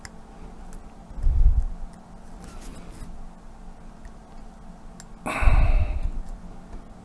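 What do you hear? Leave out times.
Craft knife blade picking and scratching at the edge of a paper backing sheet to lift it.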